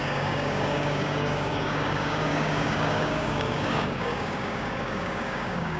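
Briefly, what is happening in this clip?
A Massey Ferguson 1840M 40-horsepower hydrostatic compact tractor running steadily as it drives across the field pulling a three-point disc harrow.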